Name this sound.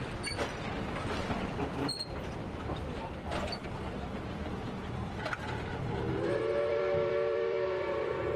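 train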